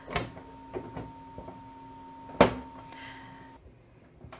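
Clear plastic top cover of a 3D printer being handled and clicked into place: a few light knocks, then one sharp snap about two and a half seconds in and another click near the end. A faint steady hum stops about four seconds in.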